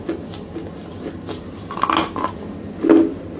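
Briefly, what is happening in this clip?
Close-miked crunching of wet black slate being bitten and chewed.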